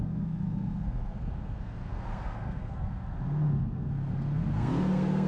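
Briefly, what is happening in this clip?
Straight-piped Jeep SRT V8 exhaust, loud and steady while driving, shifting up and down in pitch a few times.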